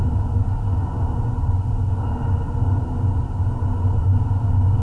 Geophone recording from fence along Kal-Haven Trail
Van Buren County, Michigan, United States, July 2022